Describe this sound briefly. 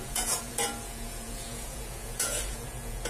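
A spatula scraping and turning bean sprouts and beef in an aluminium wok, about six separate scrapes at uneven intervals, over the light sizzle of the frying food.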